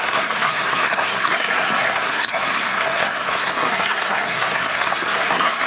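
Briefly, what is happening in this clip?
Chicken wings frying in bubbling oil in a frying pan.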